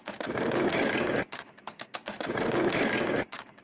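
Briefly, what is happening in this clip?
Typing on a keyboard.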